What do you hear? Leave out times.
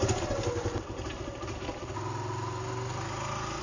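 Suzuki Gixxer motorcycle's single-cylinder engine running with a fast, even exhaust beat, its pitch rising and falling several times as the throttle opens and closes.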